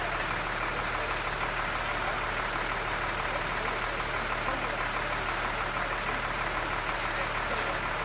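An engine running steadily with a constant low hum, under a dense, unchanging noise.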